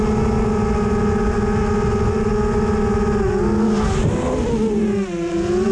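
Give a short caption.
Brushless motors and propellers of an FPV freestyle quadcopter whining at a steady pitch in flight, with a rushing noise underneath.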